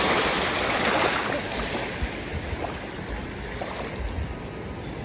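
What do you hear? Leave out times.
Sea waves washing onto a beach.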